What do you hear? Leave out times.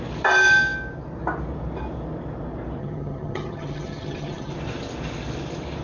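Off-camera kitchen handling noises over a steady low hum.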